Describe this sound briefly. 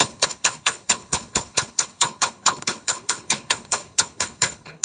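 Hammer tapping a steel drift to drive a gear shaft out of an old Makino milling machine's cast-iron gearbox housing.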